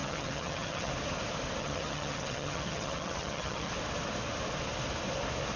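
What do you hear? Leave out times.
Small cascade of water pouring steadily over rocks into a pond, an even rushing and splashing.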